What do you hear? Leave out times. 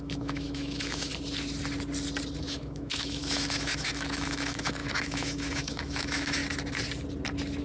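Paper being handled: rustling and crinkling in bursts.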